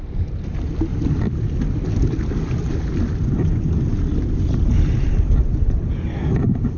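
Wind buffeting the microphone in a steady low rumble, with sea surf washing against the rocks below.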